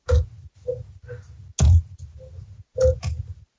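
Computer keyboard keystrokes: about eight separate, uneven key taps, roughly two a second, with one louder keystroke about one and a half seconds in.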